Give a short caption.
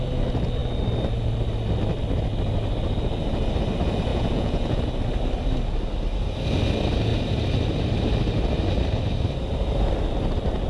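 Onboard sound of a Yamaha MT-09 three-cylinder motorcycle being ridden, its engine running steadily under heavy wind noise on the microphone. Late on, the engine note rises briefly.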